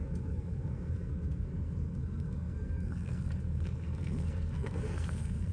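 Steady low rumble of wind buffeting the microphone. From about halfway a brief splashy hiss with a few light ticks as the hooked carp swirls at the surface.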